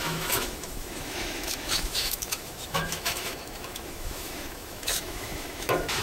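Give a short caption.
Thin wood splinters and shavings rustling and clicking as they are fed by hand into a small steel wood stove's firebox, with a freshly lit kindling fire crackling faintly.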